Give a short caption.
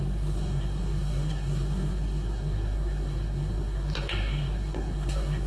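Steady electrical mains hum in the broadcast sound.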